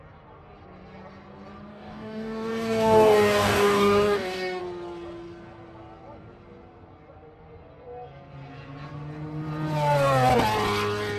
Derby, UK - british motorcycle grand prix 2006 ... motogp free practice 2 ...
british motorcycle grand prix 2006 ... motogp free practice 2 ... one point stereo to minidisk ... commentary ...
30 June 2006, 14:00